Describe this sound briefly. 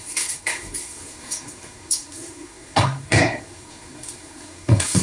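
Cookware being handled on a cooktop: a pot lid and pot knocking and clattering, about five sharp knocks with quieter ticks between.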